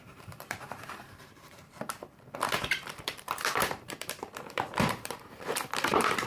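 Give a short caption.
Stiff clear plastic blister pack being slit with a knife and pried apart. A few isolated clicks come first.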